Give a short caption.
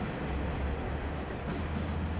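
Diesel railcar train of KiHa 47-series cars pulling away along the track, its diesel engines running with a steady low drone.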